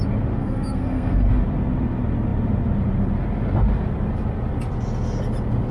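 Scania truck's diesel engine and road noise heard from inside the cab while driving, a steady low drone, with two short low thumps about one and a half and three and a half seconds in.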